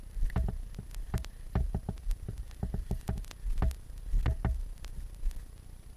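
Someone scrambling over cave rock: a string of about a dozen irregular sharp knocks and taps, with low bumps under them.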